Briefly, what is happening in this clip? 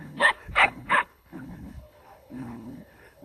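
Dogs at play.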